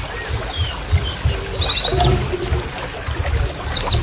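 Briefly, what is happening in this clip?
Birds chirping and trilling repeatedly in the background over a low steady rumble, with a few sharp knocks.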